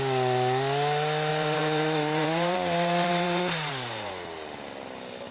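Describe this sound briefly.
Two-stroke chainsaw idling.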